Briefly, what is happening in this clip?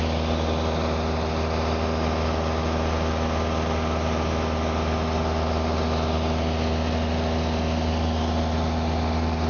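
Single-engine high-wing light aircraft's piston engine and propeller heard from inside the cabin: a loud, steady drone.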